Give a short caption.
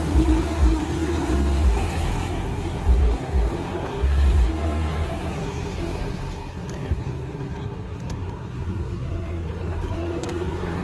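John Deere 5075E tractor's diesel engine running steadily under load as it pulls a plough through the soil.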